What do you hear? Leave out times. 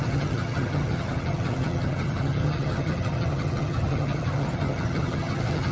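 A New Holland 3630 tractor's three-cylinder diesel engine runs steadily under load, driving a Maschio Entry 120 round baler through loose straw, with the baler's machinery clattering over the engine.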